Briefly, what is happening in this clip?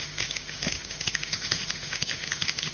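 A rainstorm imitated by a large choir with their hands: a dense patter of finger snaps that grows steadily thicker and louder, like rain building.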